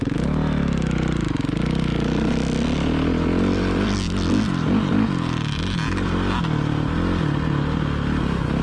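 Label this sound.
dirt bike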